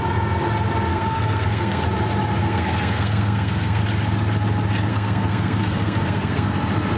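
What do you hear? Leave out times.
BNSF double-stack intermodal train passing close by, loud and steady.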